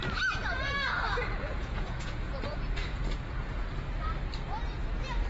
Standing next to school, Students in the game area
Please turn up the volume
Binaural recordings, Zoom H4n+ Soundman OKM II